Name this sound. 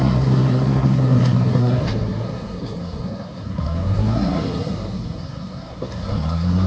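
backhoe loader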